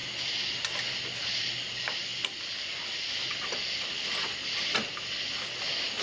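Scattered light clicks and knocks of hand tools and metal parts being handled in a truck's engine bay, the sharpest about two and a half and five seconds in, over a steady background hiss and low hum.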